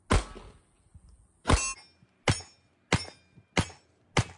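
Six shots from a compact semi-automatic pistol. The first two are about a second and a half apart, and the rest follow a little over half a second apart.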